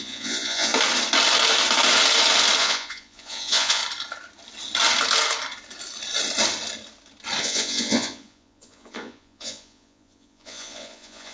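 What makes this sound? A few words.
frozen vegetables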